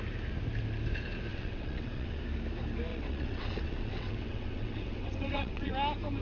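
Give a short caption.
Off-road pickup truck's engine running at idle, a steady low rumble, with the winch cable strung out but not yet pulling.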